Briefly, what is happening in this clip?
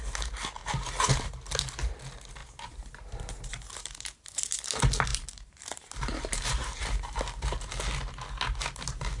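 Foil Yu-Gi-Oh! booster pack wrapper crinkling and tearing as it is ripped open by hand.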